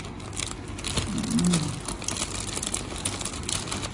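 Thin plastic bag crinkling and crackling in the hand as it is squeezed to pour out a wet chili dip, in many small irregular clicks. A short low hum of a voice comes about one and a half seconds in.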